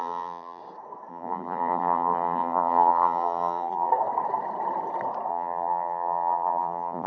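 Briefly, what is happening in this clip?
Scuba diver breathing through a regulator underwater.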